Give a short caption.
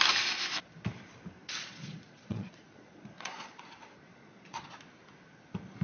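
Plastic clamshell fruit boxes and whole fruit being handled and set down on a wooden tray: scattered soft knocks and clicks.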